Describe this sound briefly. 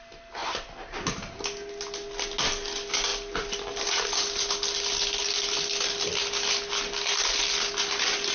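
Plastic shrink-wrap being torn off a trading-card hanger box and crinkled by hand.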